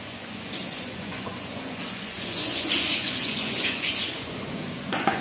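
Kitchen tap running water over mustard greens rinsed by hand in a stainless-steel sink, the splashing a little fuller for a second or two in the middle.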